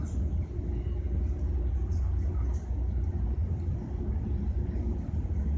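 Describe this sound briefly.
Steady low rumble of a moving train heard from inside the passenger carriage.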